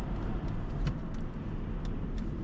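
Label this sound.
car engine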